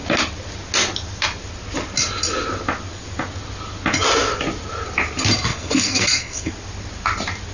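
Light handling noises of small plastic accessories and a USB Type-C cable: scattered sharp clicks and taps, with a short rustle about three and a half seconds in.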